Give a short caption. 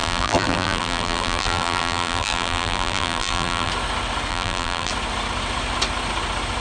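A heavy engine idling steadily, with a few sharp metal knocks.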